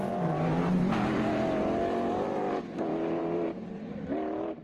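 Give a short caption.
Several autocross cars accelerating hard from a standing start on dirt, their engines revving together.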